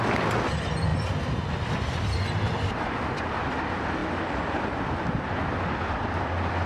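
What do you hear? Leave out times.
Construction site noise: a hydraulic excavator's diesel engine running as it digs, with a few faint clanks.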